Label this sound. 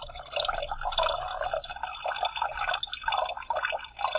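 urine stream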